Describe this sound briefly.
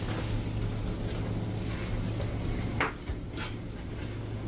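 A metal serving utensil scraping and clinking against a ceramic plate and a skillet as spaghetti is served, a few light clicks over a steady low hum.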